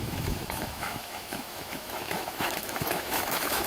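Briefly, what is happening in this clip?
Hoofbeats of a horse trotting on soft arena sand, muffled thuds and scuffs that grow loudest as the horse passes close by.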